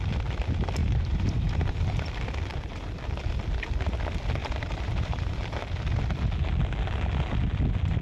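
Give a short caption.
Heavy rain falling steadily onto shallow floodwater, a dense crackle of drops over a strong low rumble.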